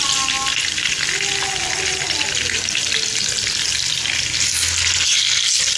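Oil sizzling and crackling as masala-coated fish pieces shallow-fry in a non-stick pan. The sizzle swells louder about four and a half seconds in as a piece is turned over with a fork.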